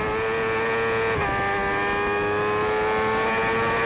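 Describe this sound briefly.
Yamaha middleweight race motorcycle's engine at high revs on track, heard from an onboard camera with wind rush. The engine pitch slowly rises and falls through the corners.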